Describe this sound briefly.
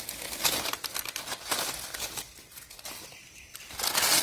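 Dry leaf litter rustling and crackling as hands and a knife dig a mushroom out of the forest floor and scrape soil from its stem.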